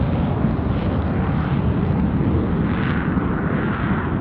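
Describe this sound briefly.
Jet roar of F-35A fighters taking off and climbing out, from their single F135 afterburning turbofan engines.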